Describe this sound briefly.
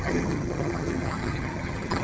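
Water rushing and splashing past a dragon boat as the crew paddles, a steady noisy wash with a low rumble underneath.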